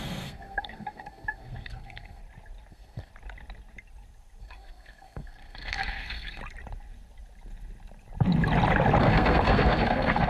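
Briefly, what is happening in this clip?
A scuba diver breathing through a regulator underwater.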